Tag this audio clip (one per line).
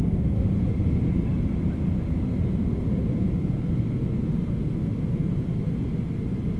plane
aviation
military
fighter